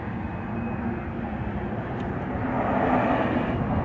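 Rushing noise of a passing vehicle that grows gradually louder, loudest about two and a half seconds in.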